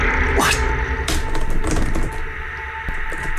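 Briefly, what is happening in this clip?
Typing on a computer keyboard: irregular key clicks with a few louder keystrokes, over a faint steady low hum.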